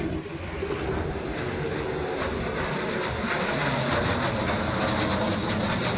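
Jet aircraft engine noise as military jets fly low past, a steady noisy rush that grows brighter and slightly louder in the second half.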